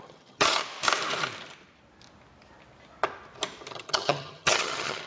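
Socket ratchet clicking in several quick bursts of strokes, with single clicks in between, as the bolt of a lower suspension control-arm bracket is undone.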